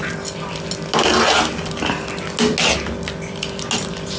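Metal ladle stirring thick, freshly pressure-cooked rice-and-lentil khichdi in an aluminium pressure cooker, knocking and scraping against the pot several times, about once a second.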